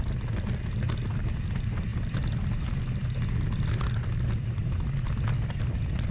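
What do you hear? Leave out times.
Wind buffeting the microphone of a camera riding along on a mountain bike, over a steady low rumble, with scattered knocks and rattles from the bike on rough trail.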